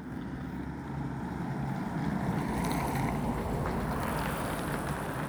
Soundscapes > Urban
voice 14-11-2025 12 car
Car, vehicle